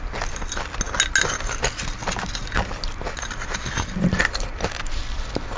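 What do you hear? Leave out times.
Close-miked biting and chewing of powdery ice coated in matcha powder: a run of irregular crisp crunches.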